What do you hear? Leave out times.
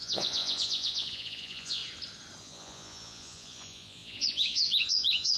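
Songbirds singing in woodland.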